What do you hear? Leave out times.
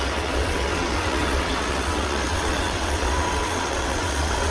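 Train moving past along the platform.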